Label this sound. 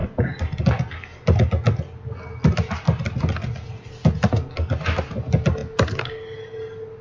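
keyboard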